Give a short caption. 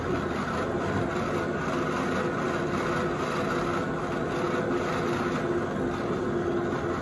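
Brother Rover fibre-processing machine running steadily with alpaca fibre feeding through: an even mechanical hum with several held tones.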